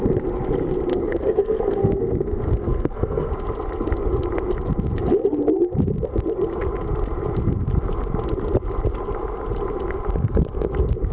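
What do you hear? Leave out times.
Underwater sound through a camera's waterproof housing: a steady, muffled, low rush of moving water as a swimmer finns along, with a few faint knocks.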